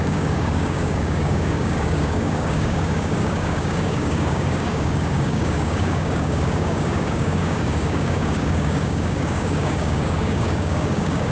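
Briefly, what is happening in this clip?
A boat's engine droning steadily under way, with a continuous rush of water and wind.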